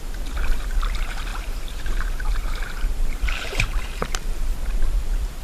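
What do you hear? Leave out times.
River water splashing and lapping irregularly against a camera bobbing at the surface during a swim, over a steady low rumble.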